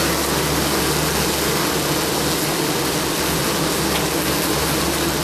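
A swarm of honey bees gives off a steady buzzing hum.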